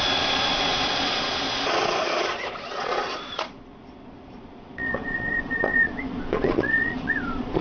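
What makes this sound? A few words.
cordless drill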